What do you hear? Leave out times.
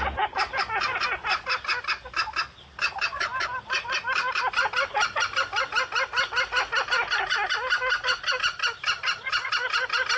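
Green junglefowl calls played as a hunting lure.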